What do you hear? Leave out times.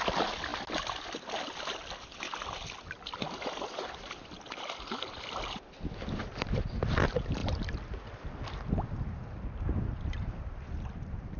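Water splashing and sloshing as a hooked fish thrashes and rolls at the surface beside a boat.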